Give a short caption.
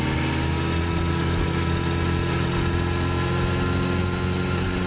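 Sport motorcycle's engine heard from on board while riding, its revs climbing slowly and easing off several times through the bends, over a steady rush of wind noise.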